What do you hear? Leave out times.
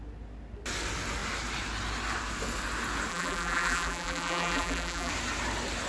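Hose watering wand with a metal shower-head rose spraying water onto potted seedlings.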